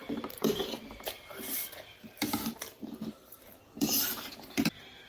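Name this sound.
cutlery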